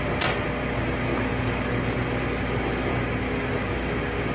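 A steady mechanical hum with one sharp knock about half a second in, from hands working at a bare cast engine block.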